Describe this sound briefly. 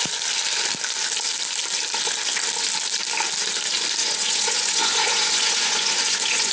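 Raw chicken pieces frying in hot olive oil in a stainless steel pot.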